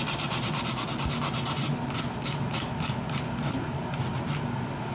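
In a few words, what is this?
nail file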